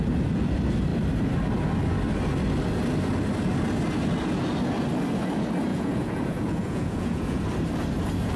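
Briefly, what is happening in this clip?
Freight train cars rolling past close by: a loud, steady rumble of steel wheels on the rails that holds even throughout.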